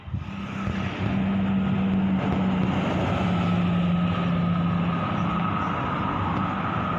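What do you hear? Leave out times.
Road traffic: buses and cars running and driving past.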